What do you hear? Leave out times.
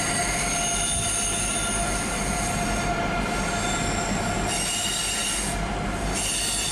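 Eurostar high-speed train running on the tracks.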